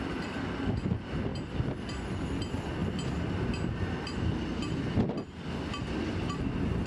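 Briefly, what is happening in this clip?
Electric multiple-unit commuter train pulling away from a station and gathering speed, heard through an open cab door: the motors and the wheels on the rails grow steadily louder as it accelerates.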